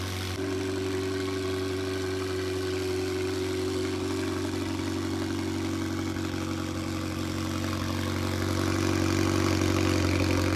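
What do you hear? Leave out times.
McLaren 720S twin-turbo V8 just after start-up.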